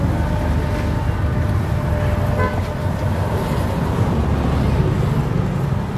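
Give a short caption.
Street traffic: motor scooters and cars passing on the road, a steady low rumble.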